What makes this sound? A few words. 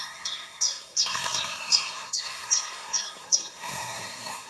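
rooster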